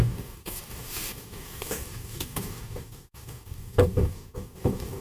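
Handling noise of cables and plug-in connectors being fitted to a controller card inside an open inverter: rustling with several short knocks, the loudest just after the start and about four seconds in.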